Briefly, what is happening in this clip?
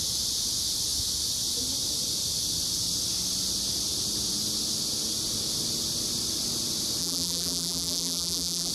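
Korean giant cicada buzzing.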